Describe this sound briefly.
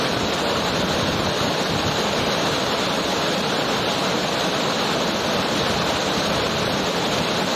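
Waterfall pouring down a rock face: a steady, even rush of falling water.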